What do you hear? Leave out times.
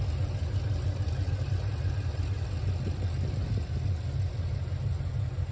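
Ford Mustang Shelby GT500's supercharged V8 idling steadily, heard close up from the open engine bay.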